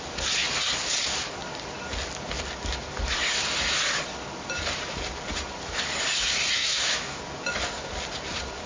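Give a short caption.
Silicone spatula folding thick muffin batter in a glass bowl, a run of short wet scraping strokes.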